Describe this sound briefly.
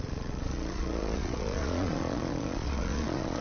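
Trials motorcycle engine running as the bike picks its way down a rocky forest trail.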